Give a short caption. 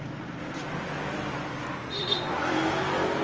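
A motor vehicle engine running, a low steady hum with a few faint clicks.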